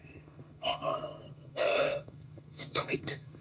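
A woman gasping in pain, twice about a second apart with the second louder, then a few short breathy, whispered sounds. They are her reaction to shooting nerve pains in her foot, which she takes for a side effect of her diabetes.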